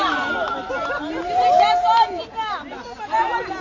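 Several people's voices talking and calling out over one another, the lively chatter of a small group.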